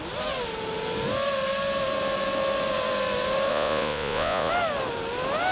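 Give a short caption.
Brushless motors and propellers of a 230-size FPV racing quadcopter, picked up by its onboard camera. A buzzing whine rises and falls in pitch with the throttle throughout.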